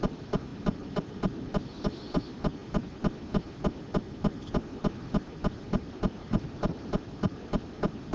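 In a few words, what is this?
pulsing noise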